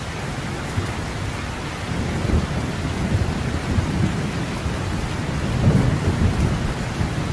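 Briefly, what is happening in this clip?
Heavy, steady rain drumming on a metal roof, with rolling thunder. Low rumbles swell up several times.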